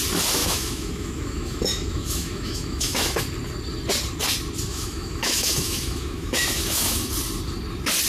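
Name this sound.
rustling leaves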